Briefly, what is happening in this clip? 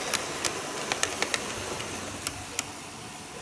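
HO-scale model diesel railcar train in red-and-cream JNR express livery (KiHa 58 series) running past, a steady rolling hiss with sharp wheel clicks over the track joints.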